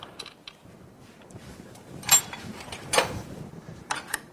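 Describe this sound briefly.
Scattered metallic clinks, taps and knocks as a greased bolt and a motorcycle's rear shock are worked into the frame and suspension linkage by hand.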